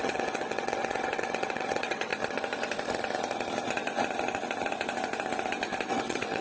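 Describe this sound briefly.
Chainsaw-derived two-stroke engine in an RC boat, running steadily through a new chrome expansion-chamber exhaust pipe.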